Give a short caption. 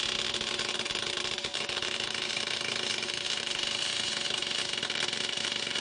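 MIG welding arc from an R-Tech MIG180 inverter welder with a spool gun, feeding 0.8 mm wire into 2.2 mm aluminium.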